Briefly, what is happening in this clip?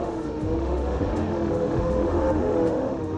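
Aprilia RS-GP MotoGP bike's V4 engine running as it pulls away.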